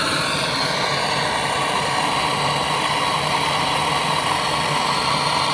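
Handheld butane-propane gas torch burning with a steady hiss as its flame heats rusted, seized bolts to loosen them.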